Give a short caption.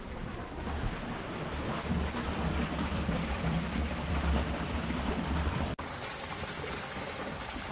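Creek water rushing and trickling down a narrow pour-off in a sandstone slot canyon.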